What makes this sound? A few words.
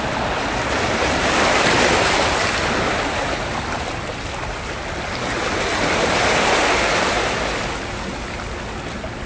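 waves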